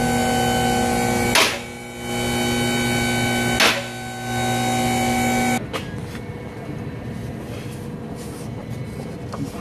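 Electric motor humming steadily at one pitch in three runs of under two seconds, each ending with a sharp click, then stopping about five and a half seconds in; a quieter, even noise follows.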